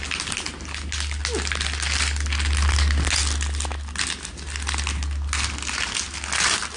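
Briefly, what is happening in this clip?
Plastic wrapping around a magazine and its packaged headphones being crinkled and handled as the pack is opened.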